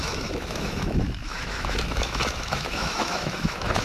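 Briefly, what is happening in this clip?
Mountain bike descending a rough dirt and rock trail at speed: tyres running over the ground and the bike rattling, with irregular knocks from bumps and roots, and wind on the microphone.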